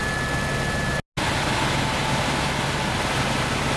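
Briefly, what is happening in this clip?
Helicopter cabin noise in flight.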